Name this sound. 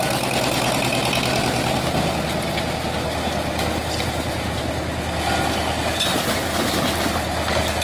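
engine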